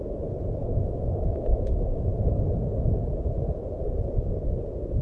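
Strong wind blowing in a steady, low rush, deep and without any high hiss.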